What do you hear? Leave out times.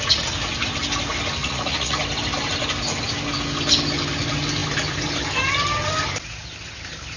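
Steady trickling, water-like background noise over a low rumble.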